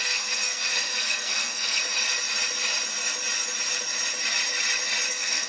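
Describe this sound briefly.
A power tool working metal.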